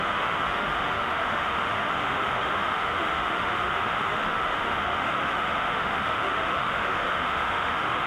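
Loud, steady running noise of a small geared vehicle on the road, picked up by a camera mounted low on it: drive noise mixed with rushing air, with a faint low hum that fades about a second in.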